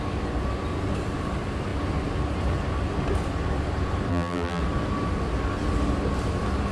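Steady low mechanical rumble with a faint, unchanging high whine, the noise of heavy vehicles or a metro train running.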